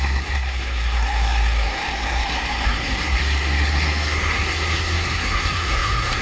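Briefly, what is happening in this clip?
Go-kart engine heard from the driver's seat, its note rising and falling with the throttle through the corners.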